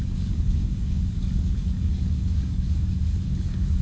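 Wind buffeting the camera's microphone: a steady, uneven low rumble.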